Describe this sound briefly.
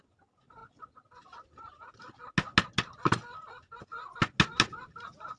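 Claw hammer driving small nails into a plywood shelf: several bursts of quick, light taps, with pauses between the bursts.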